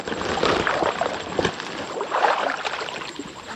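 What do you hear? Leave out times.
Footsteps wading through shallow water in a flooded rice paddy.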